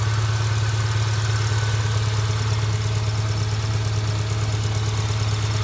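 2000 Subaru Outback's flat-four engine idling steadily with a fast, even ticking over its hum. The owner takes the tick for sticking hydraulic lifters.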